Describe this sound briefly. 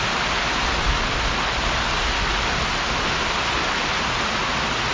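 Mountain creek cascading over rocks.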